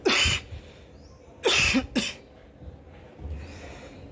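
Three short, loud coughs: one, then two close together about a second and a half later.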